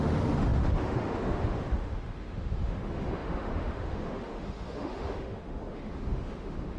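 Waves breaking and washing on a sandy beach, one surge loudest about half a second in, with wind buffeting the microphone.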